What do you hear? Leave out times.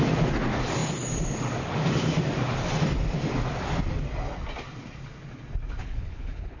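JR Shikoku 2000-series tilting diesel express train passing at high speed: diesel engines running under power, wheels clicking over rail joints, and a brief high wheel squeal.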